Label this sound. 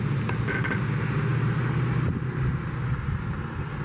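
car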